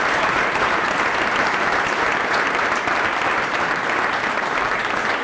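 Loud, steady audience applause: many people clapping at once.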